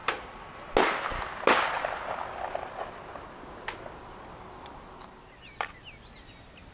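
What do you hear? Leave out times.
A series of sharp bangs, each with a short echoing tail, coming at uneven intervals.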